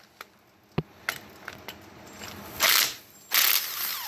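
Milwaukee cordless impact wrench run in two short, loud bursts about three seconds in, hammering on a bolt. A single sharp knock comes about a second in.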